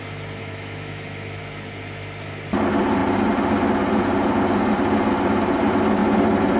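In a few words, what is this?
washing machine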